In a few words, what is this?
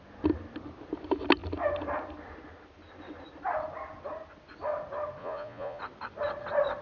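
dog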